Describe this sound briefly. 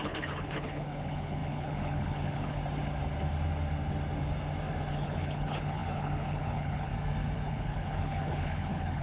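Shantui crawler bulldozer's diesel engine running steadily under load as it pushes wet earth, with a few brief clanks.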